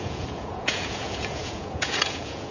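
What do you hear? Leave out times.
A hoe blade chopping into dry, hard soil to dig a hole.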